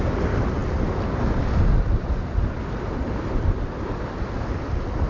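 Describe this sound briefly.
Surf washing and breaking against shoreline rocks, with wind buffeting the microphone.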